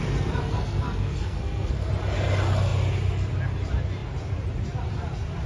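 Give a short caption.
Road traffic passing close by.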